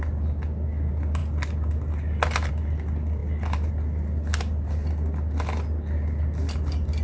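A 3x3 Rubik's Cube being twisted by hand: the layers turn with sharp plastic clicks at an uneven pace, roughly one a second. A steady low hum runs underneath.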